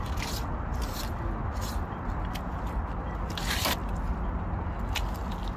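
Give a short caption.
Fillet knife cutting a striped bass fillet away from the backbone and ribs: irregular small clicks, crackles and scrapes as the blade works along the bones, over a steady low rumble.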